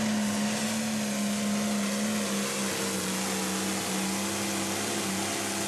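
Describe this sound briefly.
International 5488 pulling tractor's turbocharged diesel engine held at full throttle through a pull.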